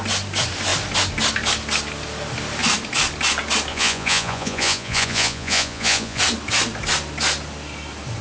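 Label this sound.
rasping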